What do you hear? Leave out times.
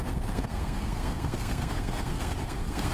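Storm surf breaking and washing up a sandy beach, a loud continuous rush of water. Strong wind buffets the microphone, adding a heavy low rumble.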